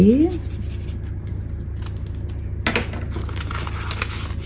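Marker pen scratching on a paper card as circles are coloured in, then a sharp click about three seconds in and a run of light clicks and rustles as the paper card and its plastic sleeve are handled.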